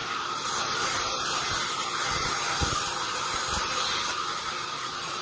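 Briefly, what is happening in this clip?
Sawmill band saw running and ripping through a small log lengthwise: a steady whining hiss of blade and motor that barely changes.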